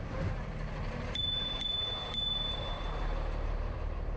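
Bicycle bell rung three times about half a second apart, starting a little over a second in; its single high ring carries on and fades about a second after the last strike. Under it runs a steady low rumble of the box truck's engine as the bike passes alongside.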